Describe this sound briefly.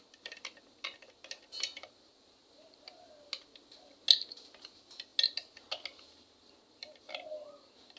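A spoon stirring juice in a drinking glass: quiet, irregular clicks and taps of the spoon against the glass.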